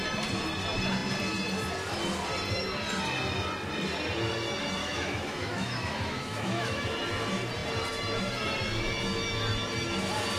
Ambient sounds of sea and people and amusements at Herne Bay, Kent, UK in the last week of July 2021. Things were probably a little quieter than usual because of coronavirus even if the official lockdown ended a week or so earlier.
Herne-Bay, ambient, field-recording, seaside